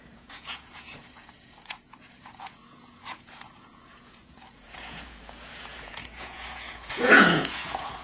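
Four-week-old Belgian Sheepdog puppy gives one short, loud yelp about seven seconds in. Before it come scattered light clicks of puppies' claws on a tiled floor.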